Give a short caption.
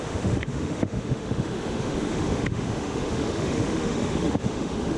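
Ocean surf breaking and washing through the shallows close to the microphone, swelling and easing with each wave, with wind buffeting the microphone.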